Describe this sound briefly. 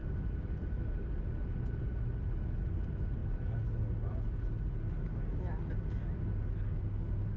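Cabin noise inside a Boeing 737-800 taxiing after landing.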